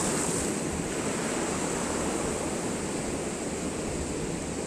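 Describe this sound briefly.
Sea surf.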